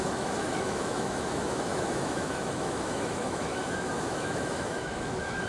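Rhine Falls, a large river waterfall, rushing: a heavy, steady wash of falling and churning water without a break.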